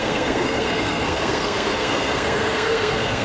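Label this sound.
freight train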